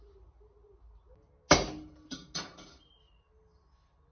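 Blacksmith's hammer striking a steel workpiece on an anvil: one loud blow, then two lighter ones in quick succession, each ringing briefly. The piece has cooled and is being worked cold.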